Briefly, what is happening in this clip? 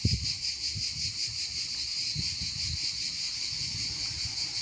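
A dense, steady insect chorus: a rapid, high-pitched pulsing chirr.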